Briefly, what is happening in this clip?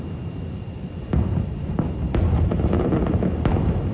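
Aerial fireworks shells bursting at a distance: about five sharp booms at uneven intervals.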